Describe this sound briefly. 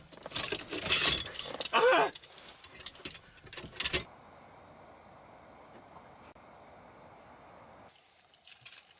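Hard metal steering-wheel lock clanking and rattling against a car's steering wheel as it is handled and fitted.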